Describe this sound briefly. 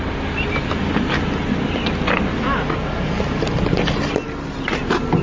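A car door being opened and someone climbing into the seat.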